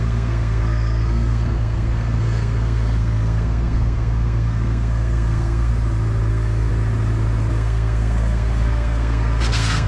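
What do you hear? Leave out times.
Volvo 235EL excavator's diesel engine running steadily with a deep low hum while the machine digs and swings, heard from inside the cab.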